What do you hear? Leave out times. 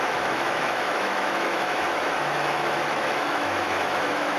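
Engines and pump machinery of a tin-mining suction boat running loudly and steadily.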